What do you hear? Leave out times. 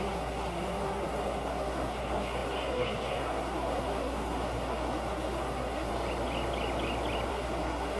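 A bird calling.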